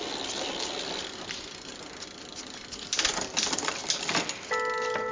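Bicycle drivetrain turning in a work stand: the chain runs over the cassette and through the Shimano Deore rear derailleur with a steady hiss while a rag wipes it. A few irregular clicks follow about halfway through, and a steady tone comes in near the end.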